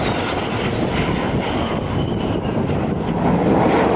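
Twin F404 turbofans of a CF-18 Hornet jet fighter at high power in a display pass, with afterburners lit. The loud, rumbling jet noise grows louder near the end.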